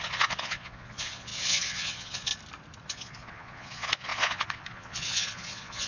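Shellfish being scrubbed together by hand in a stainless steel bowl of water: bouts of clicking and grating shells against each other and the metal, about four bouts with short pauses between.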